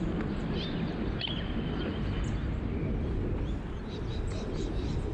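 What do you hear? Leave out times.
Steady low outdoor rumble with a few short, faint bird chirps scattered through it.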